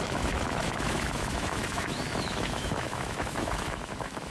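Broth with radish boiling hard in a pot, a dense steady bubbling and popping that grows quieter toward the end.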